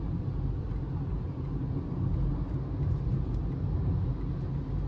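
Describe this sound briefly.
Steady in-cabin drone of a small petrol car at highway speed, tyre and wind noise mixed with the engine of a Citroën C3 1.0, a three-cylinder.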